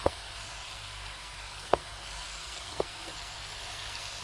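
Kitchen knife knocking on a wooden cutting board while chopping a jalapeño, three sharp knocks and a faint fourth, over a steady sizzle of meat on the charcoal grill.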